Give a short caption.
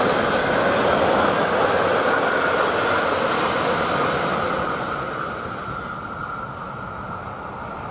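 Freight train of double-deck car-carrier wagons rolling past, steel wheels rumbling on the rails with a high squeal.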